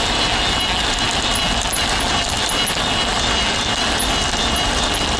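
Bicycle rolling over rough, cracked asphalt: steady tyre-on-road noise with small rattles and clicks from the bike and its camera mount, most of them about one and a half to three seconds in.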